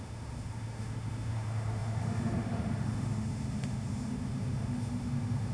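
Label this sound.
vehicle engine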